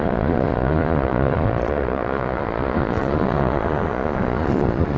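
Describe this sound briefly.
Boeing 777-300ER's two GE90-115B turbofans at takeoff thrust, a steady jet roar as the airliner rolls down the runway away from the microphone.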